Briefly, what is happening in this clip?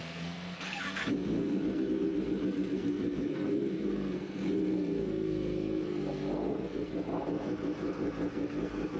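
Kawasaki ZX-10R's inline-four engine pulling away.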